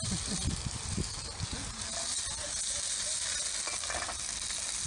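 Chopped vegetables sizzling in a hot steel wok over a gas burner, being stir-fried and pushed around with a metal spatula, with a few low knocks in the first couple of seconds.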